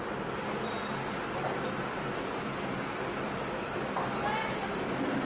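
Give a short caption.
Steady whirring background noise with a low hum, and a few faint knocks and drips as a ladle lifts blanched spinach out of a pan of hot water.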